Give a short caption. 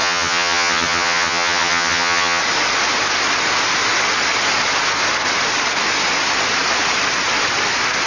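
Audience applauding.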